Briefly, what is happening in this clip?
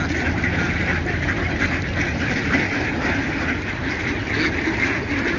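Large flock of mallard ducks quacking and chattering continuously, with Canada geese honking among them.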